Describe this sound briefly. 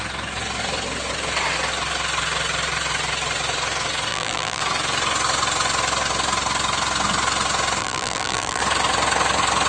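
A few light clicks.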